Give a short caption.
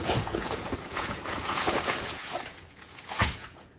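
Plastic crinkling and rustling as a rolled diamond-painting canvas is slid out of its clear plastic sleeve and pressed flat by hand, its plastic cover sheet crackling.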